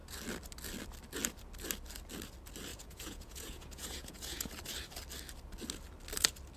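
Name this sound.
knife scraping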